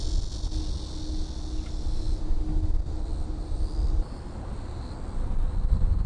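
A loud, uneven low rumble with a high insect-like buzzing over it; the buzzing drops away about two and a half seconds in.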